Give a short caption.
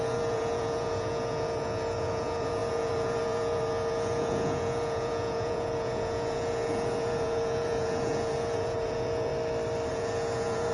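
Small air compressor running steadily, a constant motor drone with a steady hum, while it supplies air for spraying paint.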